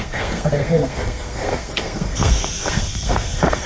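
Footsteps of trail runners on a rocky dirt path: a string of short crunching steps, with faint voices in the first second. A low rumble of wind on the microphone runs throughout, and a steady high hiss sets in about halfway.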